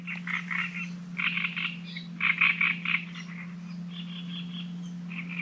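Frogs croaking in several short, faint pulsed trills, with a steady low hum underneath.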